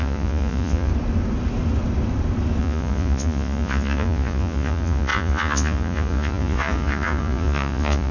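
Water spattering from a thin falling stream. Irregular small drips and ticks land on the sink and balloon, most of them between about three and a half and eight seconds in, over a steady low hum.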